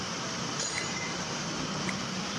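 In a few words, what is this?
workshop ambience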